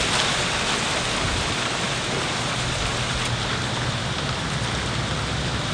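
Wind rustling through palm and palmetto fronds: a steady, even hiss.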